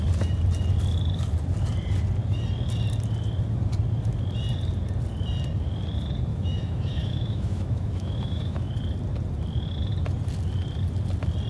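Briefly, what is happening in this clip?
Frogs calling in a chorus.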